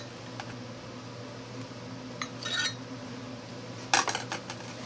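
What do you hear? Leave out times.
Metal utensils clinking and scraping against a steel baking pan and ceramic baking dishes as lasagna is cut and portioned: about a dozen scattered sharp clinks, some ringing briefly.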